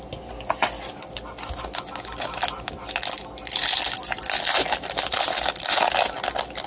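Foil wrapper of a 2018 Topps Chrome baseball card pack being torn open and crinkled by hand. A few light clicks of cards being handled come first, and the tearing and crinkling is loudest in the second half.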